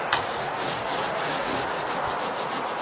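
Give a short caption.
Paint roller on an extension pole being rolled back and forth through wet paint over a bare OSB deck floor, a continuous fine crackling hiss that swells with each stroke.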